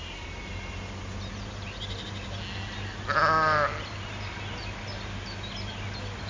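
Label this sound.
sheep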